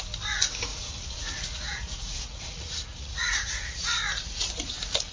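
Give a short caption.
Crows cawing again and again in short calls, over the wet slaps and scrapes of a hoe chopping and turning mud mortar.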